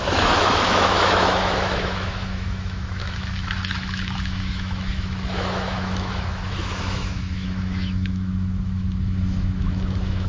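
Small waves breaking and washing up on a pebble beach, three swells about five seconds apart, over a steady low hum.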